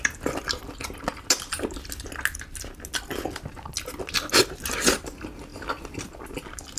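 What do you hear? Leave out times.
Wet eating sounds close to the microphone: irregular lip smacking, sucking and chewing as meat and sauce are eaten off the bones of a tuna head.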